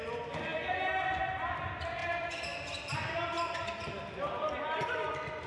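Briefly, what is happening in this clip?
Voices shouting and calling in a large sports hall, carrying on throughout, with the occasional knock of a futsal ball struck on the hard court.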